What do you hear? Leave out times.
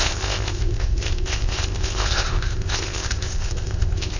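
Small clear plastic bags of diamond painting drills crinkling and rustling as they are picked up and sorted by hand, an irregular stream of crackles.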